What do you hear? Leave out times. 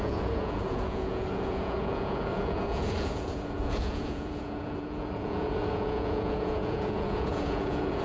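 A 2021 Gillig Low Floor 40-ft transit bus under way: its Cummins L9 diesel and Voith D864.6 automatic transmission drone steadily with a whine over road rumble.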